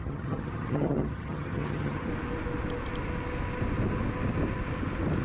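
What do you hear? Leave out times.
Wind buffeting the microphone, with tyre and road noise, from a bicycle riding along an asphalt street.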